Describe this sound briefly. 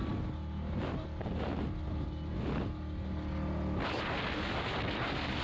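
Progression race boat's engine running steadily under way.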